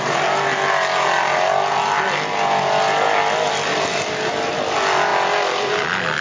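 Engines of off-road race trucks revving hard over a dirt track with jumps, the pitch rising and falling as the throttle comes on and off. More than one engine is heard at once.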